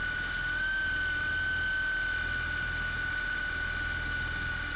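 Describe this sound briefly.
MJX F639 coaxial RC helicopter's electric motors and rotors whining steadily, heard up close from its onboard camera, the pitch dipping and rising slightly with throttle, over a low fluctuating rumble.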